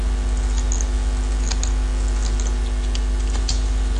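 Computer keyboard typing, with irregular, sparse keystrokes over a steady low hum.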